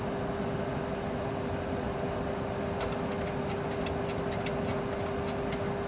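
Steady hum of a Boeing 737 Classic flight simulator cockpit during the climb, with one constant tone running through it. From about halfway through, a quick run of small clicks as the heading selector knob on the mode control panel is dialled round to a new heading.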